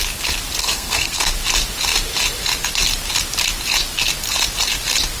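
GAN 11 M Pro magnetic speedcube being turned quickly by hand, its plastic layers clicking several times a second as a left-handed four-move sequence is repeated.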